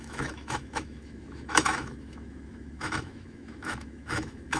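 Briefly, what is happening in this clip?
Hand carving tools cutting and scraping into cottonwood bark: irregular short scratches and clicks of the blade.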